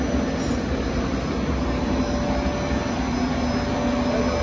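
Plastic film printing machine running: a steady, even mechanical drone with a constant low hum.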